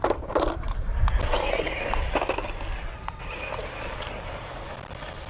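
Spin Master Turbo Boost RC Batmobile set down on asphalt with a few knocks, then its small electric motor whining and its plastic tyres rolling on the pavement as it drives away, fading.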